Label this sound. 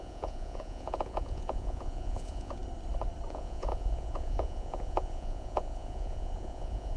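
handling noise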